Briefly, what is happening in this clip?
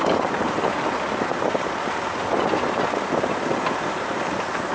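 Car tyres rolling slowly over a gravel and dirt track.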